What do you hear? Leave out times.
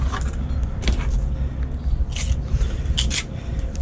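Mason's steel trowel scraping and spreading wet mortar onto the back of a bluestone flagstone, with mortar scooped by hand from a plastic bucket: irregular short scrapes and knocks.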